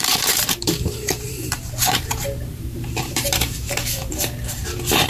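Pokémon trading cards being slid out of a freshly torn foil booster pack and flicked through by hand: faint rustles and scattered light clicks of card against card.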